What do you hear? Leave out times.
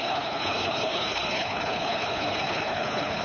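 F-35 Lightning II's single F135 turbofan running at taxi power.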